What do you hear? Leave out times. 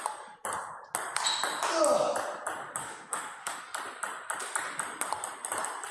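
Table tennis rally.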